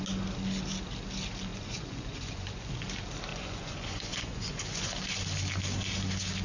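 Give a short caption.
Palette knife scraping and smoothing thick paint on a palette, faint.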